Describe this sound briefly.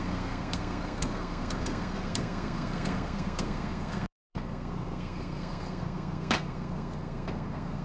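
Steady low rumble of an idling vehicle engine, with a few sharp metallic clicks and knocks as the steel smoker lids are handled and opened.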